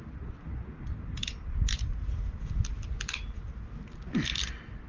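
Hand crimping tool squeezing a closed-end cap onto two twisted wires: a series of short, sharp clicks and crunches, with a longer one about four and a half seconds in.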